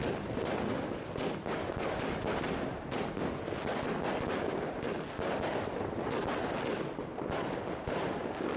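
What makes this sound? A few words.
fireworks cake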